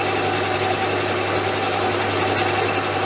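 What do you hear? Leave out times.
Metal lathe running steadily under power, spinning a workpiece held off-centre in the chuck by an adjustable jaw.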